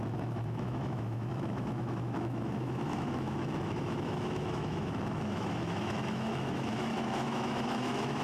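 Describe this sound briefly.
A pack of dirt-track stock cars racing together, several engines running hard at once. Their pitch rises and falls as the cars pass and go around the track, and the whole thing is very loud.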